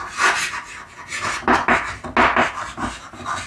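Handwriting: a writing tool scratching across a surface in short, irregular strokes, stopping just before the end.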